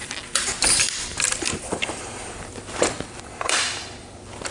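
Irregular clicks and knocks from the hinges, latches and frame of a Jetson folding electric bike being unfolded by hand, with a few sharper clacks.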